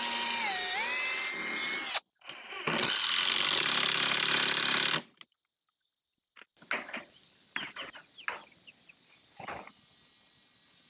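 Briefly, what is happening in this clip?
Cordless drill driving screws through wire mesh into a timber frame in two runs.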